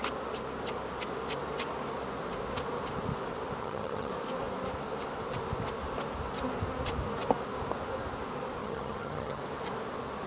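Carniolan honeybees from an opened hive buzzing steadily all around, with scattered faint ticks and one sharper tick about seven and a half seconds in.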